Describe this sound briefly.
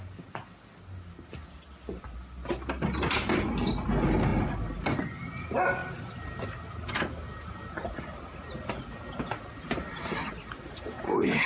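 Rubbing and knocking of a handheld phone's microphone against clothing as it is carried while walking, with a heavy low rumble in the first part.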